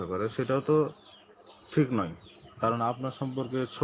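Only speech: a man talking in Bengali, with two short pauses.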